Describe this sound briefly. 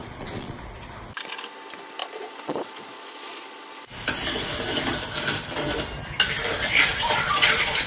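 Metal ladle stirring sugar syrup in an aluminium wok, scraping and clinking against the pan.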